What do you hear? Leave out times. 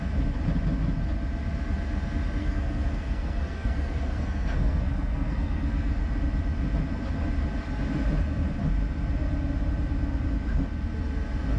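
Creality K1C 3D printer mid-print at high speed: a steady mechanical rumble with several constant high whining tones from its motors and fans.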